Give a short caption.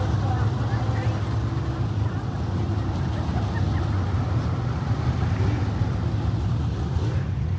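Dirt-track open-wheel modified race car engine running loud and steady as the car circles the oval.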